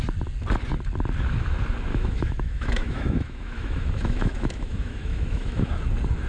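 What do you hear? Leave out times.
Mountain bike riding fast down a dusty dirt trail: wind buffeting the camera microphone and tyres rolling on the dirt, with scattered sharp clacks and knocks from the bike over bumps.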